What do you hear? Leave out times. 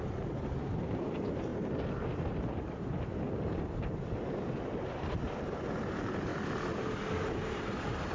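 Steady wind noise on the microphone over passing street traffic.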